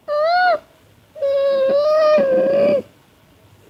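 A child's high-pitched vocal imitation of a monster's cry: a short call that rises and falls, then a longer one held on one pitch.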